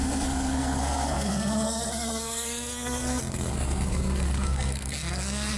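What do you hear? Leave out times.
WRC rally car's turbocharged four-cylinder engine revving hard on a gravel stage.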